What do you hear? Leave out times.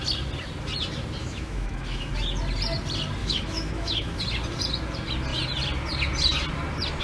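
A dense, continuous chorus of songbirds chirping and twittering, many short high calls overlapping, over a faint low background rumble.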